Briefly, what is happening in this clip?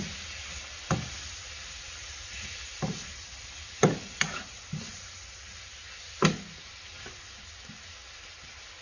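Sliced onions, tomatoes and bell peppers sizzling quietly in a nonstick frying pan as they are stirred and mashed with a metal spoon.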